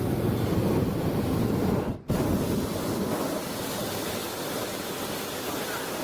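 Hot-air balloon's propane burner firing: a loud, steady roar, broken once for an instant about two seconds in.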